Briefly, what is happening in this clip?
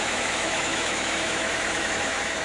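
Band sawmill running steadily as its blade saws lengthwise through a teak log.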